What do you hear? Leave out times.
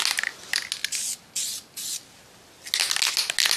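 Aerosol can of heat-resistant black paint being shaken and sprayed.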